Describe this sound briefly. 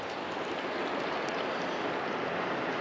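River water rushing steadily past the rocky bank.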